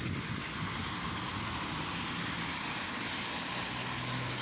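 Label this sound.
road traffic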